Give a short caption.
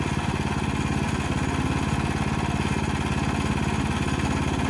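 Woodland Mills portable band sawmill's small gasoline engine running steadily.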